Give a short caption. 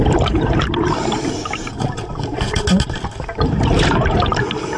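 Scuba diver breathing through a regulator underwater.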